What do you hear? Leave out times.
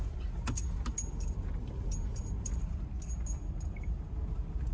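Car driving slowly over a rough dirt track, heard from inside the cabin: a steady low rumble of engine and tyres, with frequent sharp rattles and clinks as the interior jolts over the bumps.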